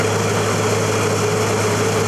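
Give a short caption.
Wirtgen W2000 cold milling machine at work: a loud, steady drone of its diesel engine and cutting drum as it breaks up the old asphalt surface for cold recycling.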